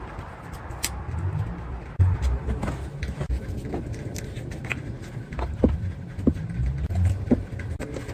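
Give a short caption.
Small plastic bottles being opened by hand: caps twisted off and seals and tabs pulled, giving scattered light clicks, crinkles and taps, with a few bottles set down on a plywood table.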